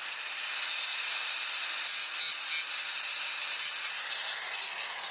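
Corded angle grinder with a sanding disc grinding rust off a steel dump-truck frame rail: a steady, high grinding hiss with a faint whine.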